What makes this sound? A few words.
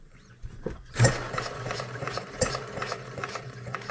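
model engine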